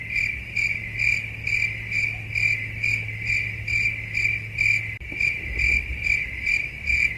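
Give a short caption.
Insect chirping, cricket-like.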